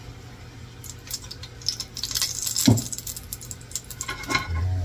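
Kitchen utensils and an oil bottle being handled at the stove: a run of clicks, clinks and rattles, with one louder knock about three seconds in.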